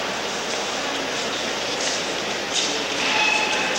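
Steady, loud din of many indistinct voices and footsteps echoing through the stone interior of a large Gothic cathedral, with no single sound standing out.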